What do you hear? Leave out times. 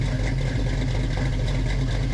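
Small-block Chevy V8 in a 1967 Chevy Nova running steadily at idle, just after a fresh set of spark plugs has been fitted and is being run in.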